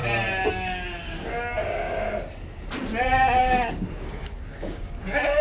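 Sheep bleating: three long, quavering calls, one at the start, one about halfway and one near the end.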